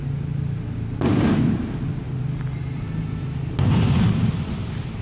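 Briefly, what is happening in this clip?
Aerial firework shells bursting overhead.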